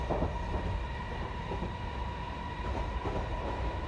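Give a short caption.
Chikuho Electric Railway 3000 series car's nose-suspended (tsurikake) traction motors groaning at speed, heard inside the car through open windows.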